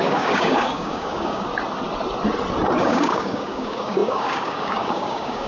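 River water running, a steady rush with two louder surges, one under half a second in and one about two and a half seconds in.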